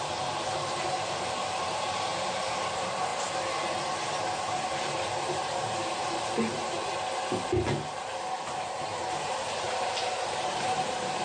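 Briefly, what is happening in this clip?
Handheld shower running steadily onto a tiled floor during a dog's bath.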